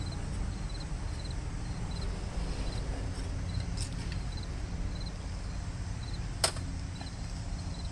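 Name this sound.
insect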